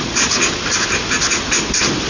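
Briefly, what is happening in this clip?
Marker writing on a paper sticky note: a quick series of short strokes.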